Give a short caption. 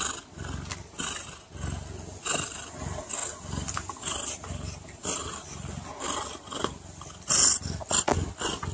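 A heavily pregnant Sphynx cat, close to labour, purring softly.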